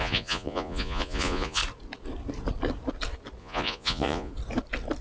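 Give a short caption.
Close-miked chewing with many short wet mouth clicks.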